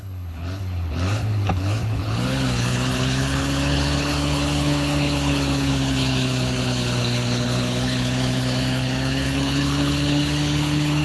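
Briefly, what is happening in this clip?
Off-road 4x4 engines running hard in deep mud.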